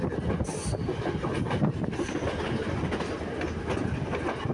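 Passenger train running at speed, heard from its open doorway: a steady rumble and rattle of the carriage with the wheels clacking over the rail joints. A brief sharp high-pitched sound cuts in about half a second in.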